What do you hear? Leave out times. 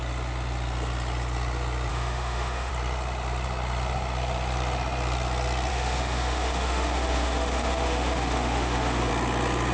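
New Holland Dabung 85 tractor's diesel engine running steadily under load, pulling an 18-disc harrow.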